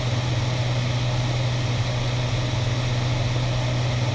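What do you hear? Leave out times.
Beriev Be-103 amphibian's twin piston engines and pusher propellers running at steady cruise, a constant low drone under heavy wind rush on a microphone mounted outside the aircraft.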